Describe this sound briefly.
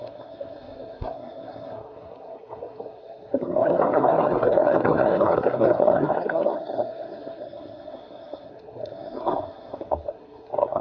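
Scuba diver breathing through a regulator underwater.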